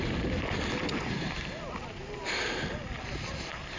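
Mountain bike tyres rolling and crunching over gravel, with wind buffeting the microphone, the noise easing off as the bike slows down. Voices of people nearby are heard through it.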